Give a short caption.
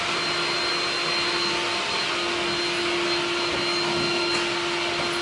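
Makita backpack vacuum running steadily, its motor giving a steady hum and a high whine over the rush of air as its wand and floor tool are worked across a hardwood floor.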